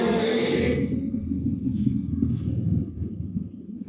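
A man's voice briefly at the start, then a low, fluctuating rumble for about two and a half seconds that fades away just before the end.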